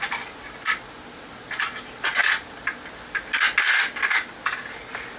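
Metallic clicks and clatter from a Kalashnikov rifle's action being worked by hand as the bolt is held back and an open bolt indicator is fitted into the receiver. The clicks come irregularly, with the loudest run of them about three and a half seconds in.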